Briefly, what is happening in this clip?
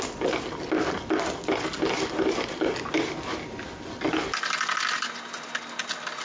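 A metal spoon stirring thick fluffy slime in a glass bowl, clinking and scraping irregularly against the glass.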